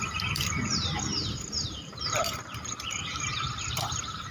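Birds chirping in quick falling notes over a steady insect drone. Three short sharp sounds come evenly about a second and a half apart, in step with the counted nunchaku strikes.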